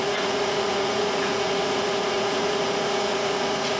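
Steady electric hum of capsule-filling machinery running, with two level tones held throughout, and a couple of faint clicks as the metal capsule rings are handled.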